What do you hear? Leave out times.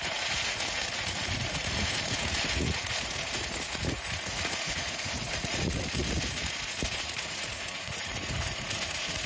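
Stick-welding arc from a small handheld stick welder set to about 100 amps.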